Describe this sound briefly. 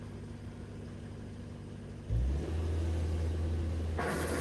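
Kubota ER 470 combine harvester's engine idling steadily.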